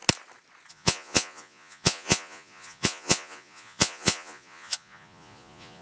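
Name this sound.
rifle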